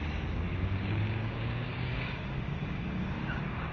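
Loud road traffic noise with a deep engine hum from passing vehicles, strong enough to push a sound level meter reading up to about 85 decibels.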